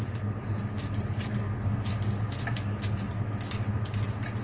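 Kitchen scissors snipping fresh red chilies into pieces, a quick run of crisp snips about three a second, over a steady low hum.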